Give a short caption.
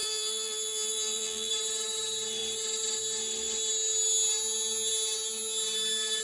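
CNC router spindle running with a steady high whine while its bit cuts the outline of a wooden serving board, the gantry feeding it slowly along the cut.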